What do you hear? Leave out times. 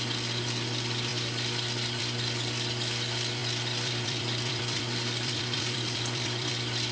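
South Bend metal lathe running steadily, its constant motor and drive hum under the hiss of a parting tool cutting into the spinning workpiece.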